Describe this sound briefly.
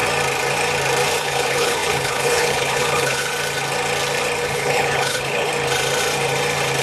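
Scroll saw running.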